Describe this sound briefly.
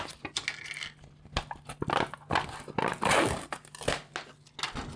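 Close-miked chewing and crunching of chocolate sweets, in irregular crackles and mouth clicks.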